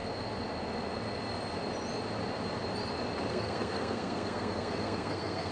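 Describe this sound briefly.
Passenger train rolling slowly around a curve, its steel wheels squealing against the rail in steady high tones over a rumble that grows louder as the cars come past.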